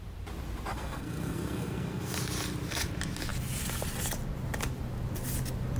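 A postcard pushed into the slot of a wall-mounted mailbox: a string of papery scrapes and clicks over a steady low rumble.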